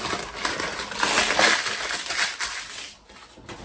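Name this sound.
paper bag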